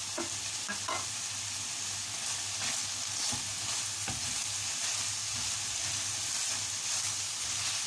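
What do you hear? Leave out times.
Chicken and vegetables sizzling in a hot frying pan while a wooden spatula stirs and tosses them, with short scraping clicks against the pan scattered throughout.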